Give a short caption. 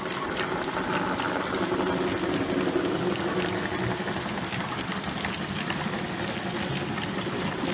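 Model freight train of container wagons rolling along the track.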